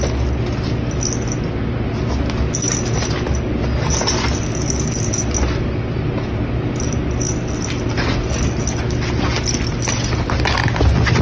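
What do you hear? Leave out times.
Maine Coon kittens scampering and wrestling on a fleece blanket: soft scuffling and patter with scattered light thumps.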